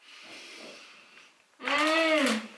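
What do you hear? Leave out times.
A woman's wordless sounds of delight while eating a cookie.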